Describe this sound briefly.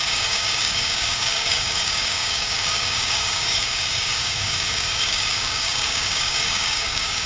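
Litre-class inline-four sport bike running at a steady cruise, mixed with a constant rush of wind over the microphone.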